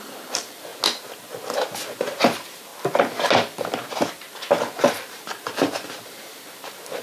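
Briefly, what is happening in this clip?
Paper and cardboard packaging being handled: crinkling and rustling of paper inserts and card, with scattered short clicks and knocks from the box.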